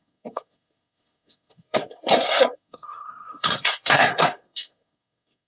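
Hands working craft materials on a paper journal page: a few faint ticks, then a cluster of loud crinkling, rubbing sounds about halfway through, broken by a short squeak. This happens while a crinkled strip is being pressed down into tacky glue.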